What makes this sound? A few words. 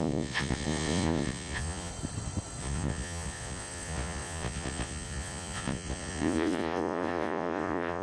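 wind noise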